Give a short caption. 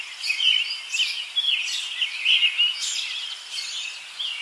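Birds chirping and calling, many short calls overlapping in a steady, busy stream.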